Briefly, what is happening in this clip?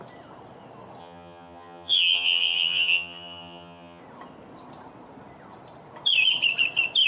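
The tail end of a Spur-winged Goose recording: a rapid high-pitched pulsing with faint repeated notes.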